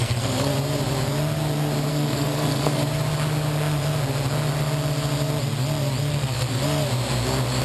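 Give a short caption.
Parrot AR.Drone quadcopter's four electric motors and propellers running with a steady hum, heard right up close from the camera mounted on the drone. The pitch steps up and down slightly as the motor speed changes.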